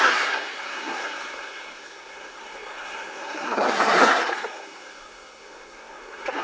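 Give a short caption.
Small ocean waves breaking and washing up a sandy beach.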